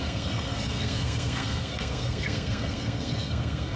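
A few light clicks and knocks of kitchen handling, the sharpest about two seconds in, over a steady low hum.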